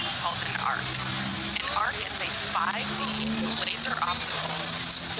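Indistinct voices talking over a steady rushing background noise.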